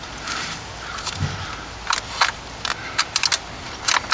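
A soft low thump about one and a half seconds in, then a quick, irregular run of sharp small clicks and ticks, like gear being handled close to the microphone.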